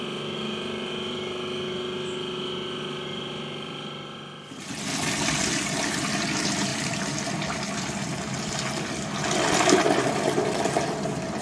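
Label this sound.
carpet cleaner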